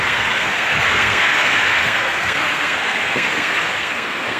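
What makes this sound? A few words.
rain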